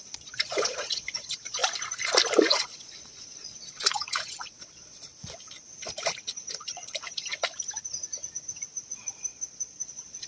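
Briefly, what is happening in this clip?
Shallow river water splashing and trickling as a fish is cleaned with a knife and rinsed by hand, in a few separate splashes with small clicks between them.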